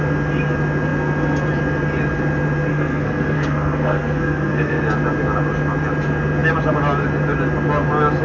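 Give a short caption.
Steady in-flight drone of an Airbus A320 cabin, a constant low hum from the engines and airflow, with faint murmuring voices of passengers underneath.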